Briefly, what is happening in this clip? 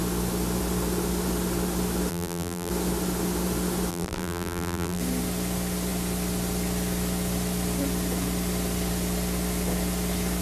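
Steady electrical mains hum with hiss on an old film soundtrack.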